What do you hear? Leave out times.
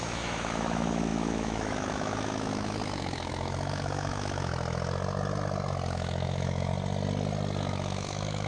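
John Deere tractor's diesel engine running hard and steady under heavy load as it drags a sack-ballasted harrow in a tractor-pulling contest, its pitch wavering only slightly.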